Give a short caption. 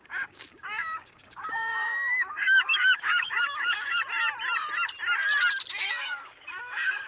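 A large flock of birds honking and calling over one another without pause.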